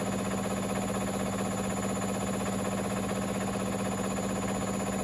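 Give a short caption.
Baumatic BDI1485D4E washer dryer running, a steady motor hum with fainter high whining tones, unchanging throughout.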